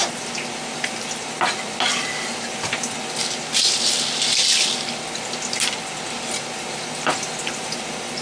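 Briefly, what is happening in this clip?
Kitchen fish-prep sounds: scattered knocks and clicks of a knife and utensils on a cutting board and dishes.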